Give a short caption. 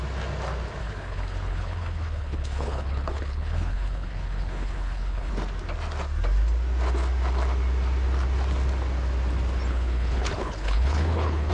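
Off-road Jeep crawling over trail rocks under heavy wind rumble on the microphone, with scattered knocks through the climb.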